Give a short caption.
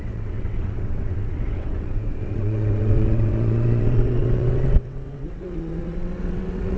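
Honda CBR600's inline-four engine heard from inside the rider's helmet over heavy wind rumble.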